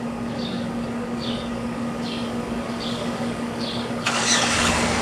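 Footsteps scuffing softly on pavement about once every 0.8 s, over a steady mechanical hum. About four seconds in, a louder rushing noise sets in and continues.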